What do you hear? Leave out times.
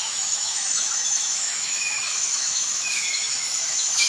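Outdoor ambience.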